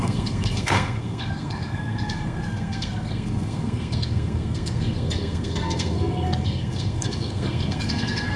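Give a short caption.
Outdoor bird ambience: scattered short bird calls and chirps over a steady low hum, with light clicks from the phone being handled.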